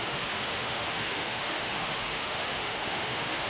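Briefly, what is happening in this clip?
Steady rush of flowing river water, an even hiss with no distinct events, over a faint low hum.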